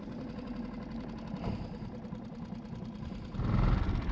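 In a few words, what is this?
outboard motor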